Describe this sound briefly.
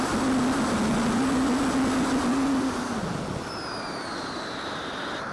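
Electric motor and propeller of an AXN RC foam plane, heard through its onboard camera, running at steady throttle.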